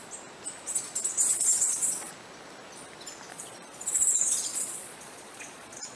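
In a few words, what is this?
bird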